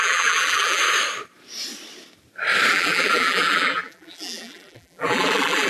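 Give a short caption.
A woman breathing out hard through her mouth in slow, deliberate recovery breaths after intense exercise.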